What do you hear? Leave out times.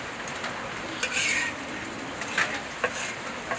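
Spoon stirring dry grains as they roast in a pan over a wood fire: irregular scraping and rattling strokes over a steady hiss.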